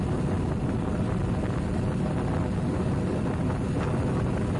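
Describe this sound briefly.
Wind buffeting the microphone on a moving motorcycle, over the steady running of the motorcycle's engine and tyres on the road.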